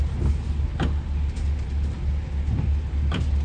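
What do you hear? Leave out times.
Car driving on a wet road, heard from inside.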